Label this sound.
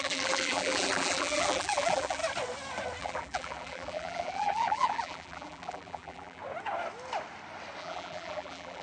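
RC boat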